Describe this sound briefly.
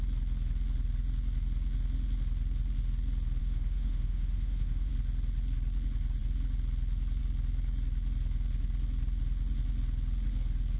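Snowmobile engine running at a steady, unchanging speed.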